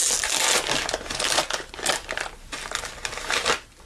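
Crinkly plastic snack bag of Beanitos bean chips rustling and crackling as it is pulled open and handled, busiest in the first second and thinning out toward the end.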